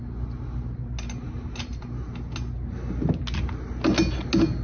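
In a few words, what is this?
power driver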